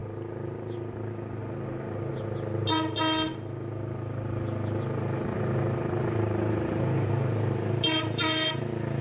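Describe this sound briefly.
Wolo Big Boy Max electric air horn on a Yamaha R3 sport bike sounding in a sound test.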